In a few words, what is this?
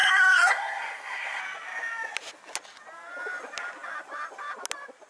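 chicken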